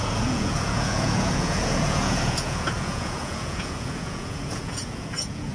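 Steady street traffic rumble as background ambience of an open-air market stall, with a few faint light clicks in the second half.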